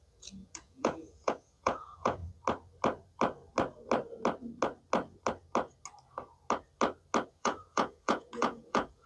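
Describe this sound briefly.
Plastic toy knife tapping over and over on a plastic toy tomato and cutting board.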